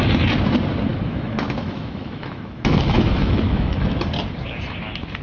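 A strike of several explosions going off in close succession, with sharp crackling reports over a heavy low rumble. Another loud blast hits about two and a half seconds in, then the rumble fades away.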